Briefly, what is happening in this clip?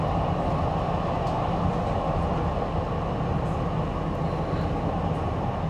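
Tram running between stops, heard from inside the car: a steady rumble of wheels on rail and running gear, with faint clicks now and then.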